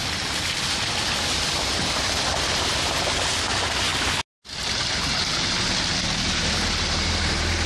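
Steady, rain-like hiss of a wet, slushy street. It drops out for a moment about halfway through, then resumes with a low steady hum beneath it.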